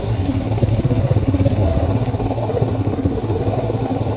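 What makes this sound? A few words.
ATV engine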